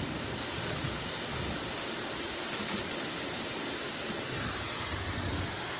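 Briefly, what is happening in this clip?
Shark Navigator Lift-Away Professional upright vacuum cleaner running steadily in canister mode, its motor and airflow hissing while the floor nozzle is pushed back and forth over a hardwood floor.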